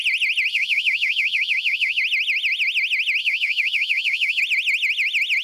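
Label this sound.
piezo siren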